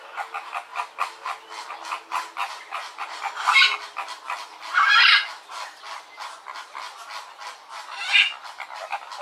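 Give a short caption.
A flock of flamingos calling: a dense stream of short, rapid calls.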